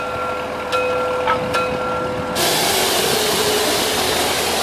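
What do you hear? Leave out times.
Hudswell-Clarke 0-6-0 diesel-mechanical narrow-gauge locomotive running as it moves along the track, passing close and pulling away.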